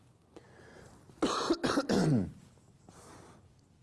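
A man clears his throat with a quick run of short, loud coughs about one and a half seconds in, with soft breaths before and after.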